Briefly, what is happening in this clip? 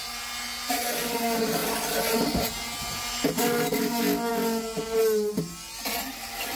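A 2-amp variable-speed oscillating multi-tool with a flexible stainless scraper blade buzzing as it scrapes old rubber sound-deadening coating off a car's steel floor pan.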